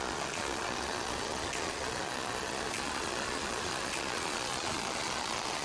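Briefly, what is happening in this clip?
Water rushing and foaming over a low concrete drop into a shallow stream, a steady, loud rush.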